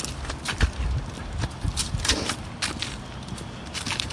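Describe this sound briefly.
Footsteps on a dirt trail littered with dry leaves and twigs: irregular crunching and crackling as people and dog step through the leaf litter.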